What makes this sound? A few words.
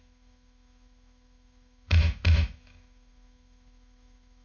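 heartbeat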